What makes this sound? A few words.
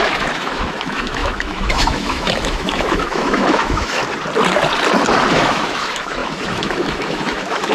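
waves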